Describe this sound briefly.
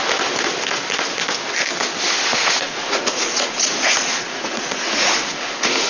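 Fingertips and nails tapping and scratching on the cover of a thick Japanese dictionary held close to the microphones: a fast, uneven run of crisp taps and scratches.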